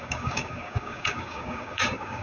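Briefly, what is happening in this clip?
A handful of short, sharp clicks and taps at irregular spacing over a faint steady hum: makeup items being handled.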